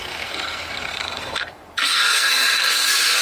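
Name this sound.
angle grinder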